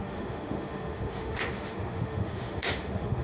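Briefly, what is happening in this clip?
Kitchen knife cutting through raw carrots and knocking on a wooden cutting board.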